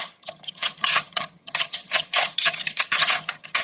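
Glass perfume bottles clinking and tapping against each other and against a mirrored glass tray as they are moved around: a quick, irregular run of sharp clicks.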